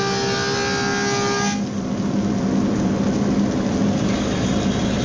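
Woodmaster 725 planer cutting a hardwood slab, giving off a steady ringing, singing tone of several pitches at once. The tone cuts off suddenly about one and a half seconds in as the cut ends, and the planer runs on with a lower steady hum.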